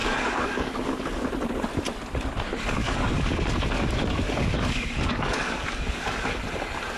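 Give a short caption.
Wind buffeting the camera microphone over a mountain bike riding fast down a dirt and rock trail: tyres rolling on the ground with frequent knocks and rattles from the bike over bumps.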